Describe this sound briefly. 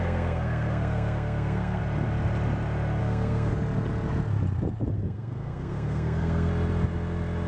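Motorbike engine pulling away under wind and road noise.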